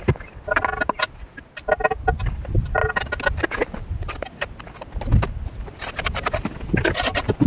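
Steel brick trowel knocking and scraping on concrete blocks. There are several short, ringing metallic taps in the first three seconds. Near the end comes a heavier knock and scrape as a concrete block is set down in place.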